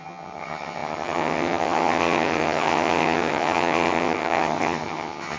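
KRL Jogja-Solo electric multiple unit (KfW i9000 set) passing close by: the rush of wheels on rail and running noise swells from about a second in, is loudest in the middle as the cars go by, and fades near the end.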